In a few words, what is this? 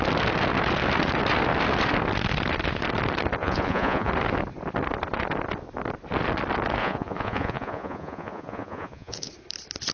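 wind noise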